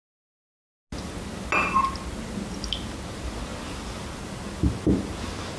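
Dead silence for about the first second. Then kitchen handling sounds from separating an egg yolk into a small glass bowl and mixing in milk: one sharp, ringing clink of glass, a few faint ticks, and two soft low thuds near the end, as the small ceramic milk jug is set down on the cloth-covered table.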